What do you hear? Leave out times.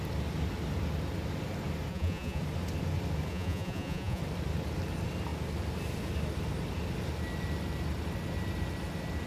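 Steady low engine rumble from vehicles driving slowly onto a river car ferry, with a few faint, short high-pitched tones now and then.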